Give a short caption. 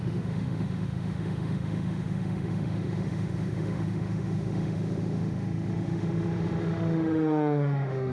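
Beechcraft T-34 Mentor's piston engine and propeller running at a steady idle on the ground.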